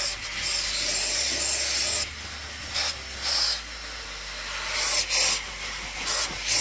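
SIP 3-in-1 industrial valet machine vacuuming, its hose nozzle rubbing and sucking across dry car carpet with a rushing hiss that swells and dips as it is dragged back and forth.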